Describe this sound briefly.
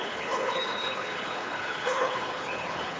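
Crowd chatter echoing through a large airport terminal hall.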